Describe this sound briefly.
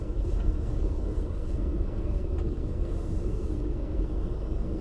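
Low, steady rumble of a car heard from inside the cabin as it creeps forward on a snow-packed road toward stopped traffic.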